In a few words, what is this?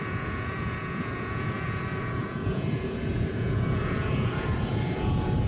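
drone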